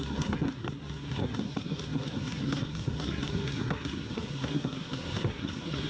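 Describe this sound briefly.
Paintball markers firing in rapid strings of sharp pops, several guns going at once.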